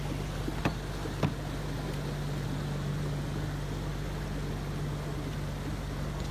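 A steady low motor hum over a noisy outdoor background, with two sharp clicks about a second and one and a half seconds in.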